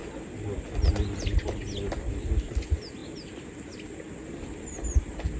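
Small birds chirping: short, high chirps that slide downward, often in pairs. Soft low thumps sound underneath, with one sharper thump near the end.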